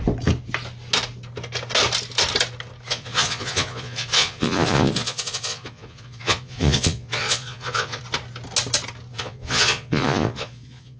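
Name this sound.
electric screwdriver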